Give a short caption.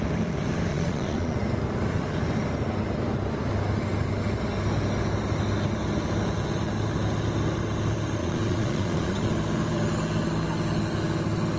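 International Harvester 1066 farm tractor's turbocharged six-cylinder diesel running hard under load while pulling a weight-transfer sled.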